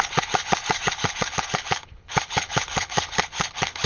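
Airsoft rifle firing rapid shots, about six a second, with a short break about two seconds in.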